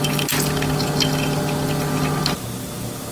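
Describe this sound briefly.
Coffee dripping slowly from a ceramic pour-over cone dripper into a glass carafe, a few separate drips.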